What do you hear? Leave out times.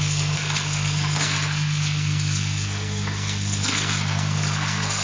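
Walnut cracking and sorting machinery running: a steady electric-motor hum under a dense, continuous rattle of cracked walnut shell and kernel pieces moving through the line.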